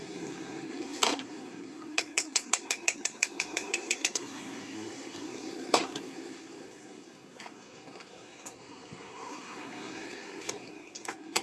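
A steady engine hum that shifts in pitch twice. Over it comes a quick run of about eight clicks a second for roughly two seconds, along with a few sharp knocks.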